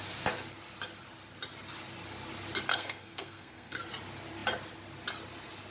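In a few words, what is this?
frying pan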